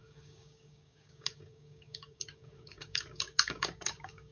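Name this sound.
spoon in bowl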